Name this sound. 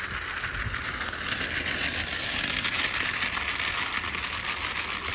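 bicycle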